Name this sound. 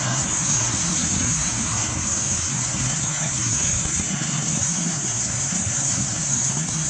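engine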